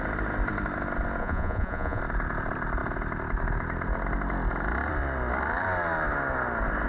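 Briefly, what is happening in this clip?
Stadion S11 moped's 50 cc two-stroke engine running under way, its pitch climbing as it is revved and dropping back sharply several times as the throttle is eased off.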